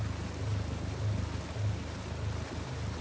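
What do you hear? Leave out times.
A motorboat running at a steady speed as it tows a raft, with water churning and wind on the microphone giving a steady low rumble.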